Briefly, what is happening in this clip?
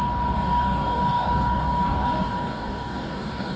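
Outdoor air-conditioning condensing unit running: a steady low hum with a steady high whine over it, from the compressor and condenser fan.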